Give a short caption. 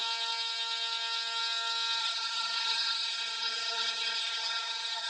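High-speed router spindle of a CNC wood-carving lathe cutting into a turning wooden workpiece: a steady whining drone with the hiss of the cut.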